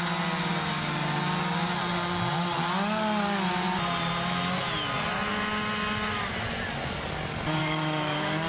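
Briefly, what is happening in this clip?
Two-stroke chainsaws carving wood. The engine pitch rises and falls as the saws bite into the log and ease off, and at times two saws are heard at different pitches.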